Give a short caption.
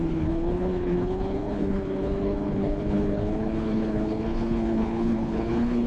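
Motorcycle engine of a stunt sportbike held at steady high revs for long stretches while the rider balances it in a wheelie, the pitch drifting slowly up and down. A few quick rev blips come between the long holds.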